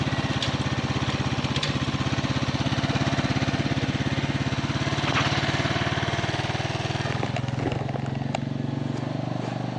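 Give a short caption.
Rusi Macho 175's single-cylinder four-stroke engine idling steadily.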